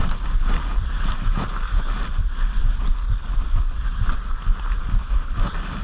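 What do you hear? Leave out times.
Mountain bike rolling down a rough, rocky dirt trail: a low rumble of wind on the microphone, with many short knocks and rattles as the tyres and frame hit bumps and stones.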